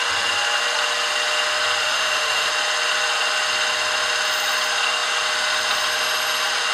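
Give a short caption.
A small milling machine's spindle motor runs steadily while a twist drill bores a small hole in a brass model-engine cylinder head.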